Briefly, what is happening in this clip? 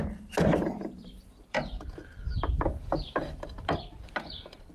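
Hammer blows on a wooden block, tapping a VW T4's front bumper forward off its side mounting brackets.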